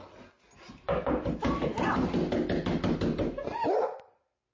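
Dog barking at a mountain lion: a single bark near the start, then a fast, unbroken run of barks for about three seconds, and one more bark near the end.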